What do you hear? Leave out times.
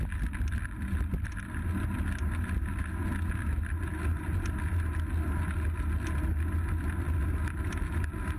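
Steady, heavy low rumble of wind buffeting and road vibration picked up by a GoPro Hero 2 mounted on a moving road bicycle's seat post.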